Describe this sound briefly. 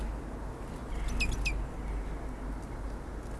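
Small songbirds calling.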